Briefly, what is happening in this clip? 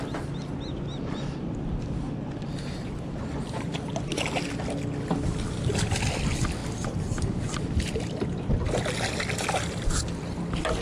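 Water splashing in gusts as a hooked squire (a young snapper) thrashes at the surface beside the boat and is drawn into a landing net.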